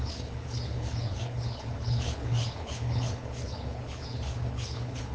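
Gem Micromatic Open Comb single-edge safety razor scraping through lathered stubble in short strokes, about two or three a second. The strokes are faint, over a steady low hum.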